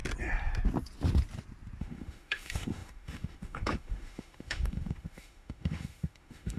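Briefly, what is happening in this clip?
Metal tongs and utensils being handled against a plywood table and an enamel plate: about half a dozen separate light clicks and knocks.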